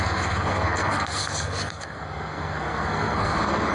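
Steady low mechanical hum under a broad background noise, with two sharp clicks a little over a second and about two seconds in.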